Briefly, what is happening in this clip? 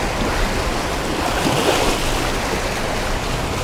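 Small waves washing and splashing against the jetty's rock blocks, with wind buffeting the microphone.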